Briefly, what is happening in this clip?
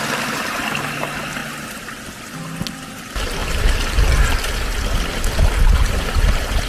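Small spring-fed trickle of water running through grass, a steady hiss of flowing water.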